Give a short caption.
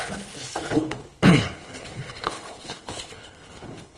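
Thin bent wooden guitar sides being handled and fitted together: several light knocks and rubbing of wood on wood.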